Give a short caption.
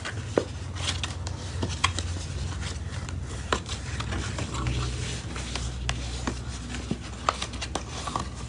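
Cardstock being folded along score lines and creased with a bone folder: faint, irregular scraping rubs and small taps of paper handling.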